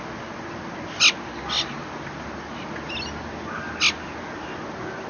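Common myna calls: three short, sharp calls, loudest about a second and a quarter in, with another just after and a third about three and a half seconds in, plus brief fainter chatter between them and a faint call near the end.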